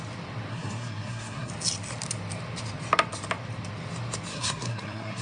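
Masking tape being pulled off its roll and torn, in short scattered crackles and clicks, then pressed down onto paper. A steady low hum runs underneath.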